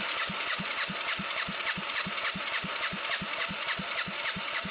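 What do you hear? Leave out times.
Kawasaki Lakota KLF300 single-cylinder engine turned over by its electric starter from a jump pack during a compression test.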